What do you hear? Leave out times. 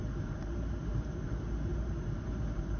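Steady low rumble and hum inside the cabin of a Boeing 737-700 on the ground before takeoff, with no change in engine power.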